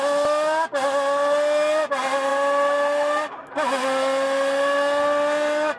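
A person making a rally-car engine sound with a beer can: a buzzing pitched tone that climbs slowly, breaks off briefly four times, and restarts a little lower each time, like a car shifting up through the gears.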